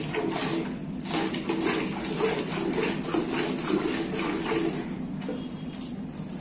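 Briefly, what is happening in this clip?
Hand-milking: milk squirting from a cow's teats into a steel bucket with milk already in it, in quick rhythmic spurts.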